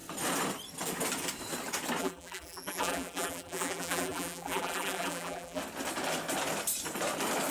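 Plastic toy dump truck dragged over gravel and rough ground, its wheels and body rattling and crunching continuously.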